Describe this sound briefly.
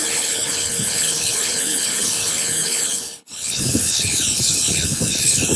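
Bench grinder wheel grinding the steel blade of a billhook forged from leaf spring, a steady harsh hiss with a few short breaks.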